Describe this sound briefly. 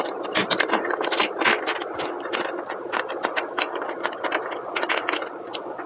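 Scattered clicks and knocks of plastic parts being handled as an electric mosquito racket's handle is put back together around its circuit board, with a few louder double clicks, over a faint steady hum.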